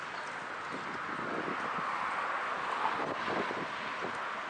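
Steady street noise as a long line of bicycles rides close past, with wind on the microphone.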